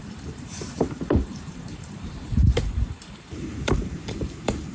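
Irregular knocks and dull thumps, about seven in all, the loudest a low thud a little before halfway, from hands kneading potato dough in a plastic bowl on a wooden table.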